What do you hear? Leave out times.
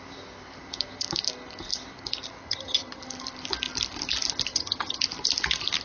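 Wire whisk beating softened cream cheese in a glass bowl: quick, irregular clicks and taps of the wires against the glass with soft squishing.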